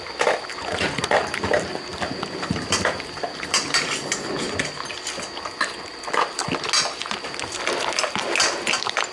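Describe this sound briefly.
Two cats eating from bowls: irregular crunching and licking, with light clicks and clinks of teeth and tongue against a ceramic bowl and a metal bowl.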